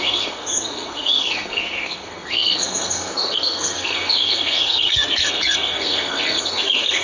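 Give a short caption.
Parrots squawking and chirping in many short, rapid calls.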